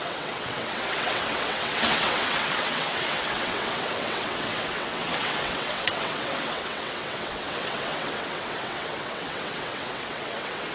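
Sea waves washing against a rocky shoreline: a steady rush of surf that swells a little about two seconds in, with a short click about six seconds in.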